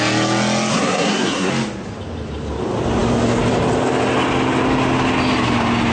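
Pickup truck V8 engine revving up under acceleration, its pitch rising, until it cuts off about one and a half seconds in. Then an engine held at steady high revs over a loud rushing noise.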